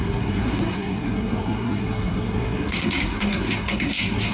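Lift car travelling with a steady hum and low rumble. From about three seconds in, a short run of light metallic clicks and rattles.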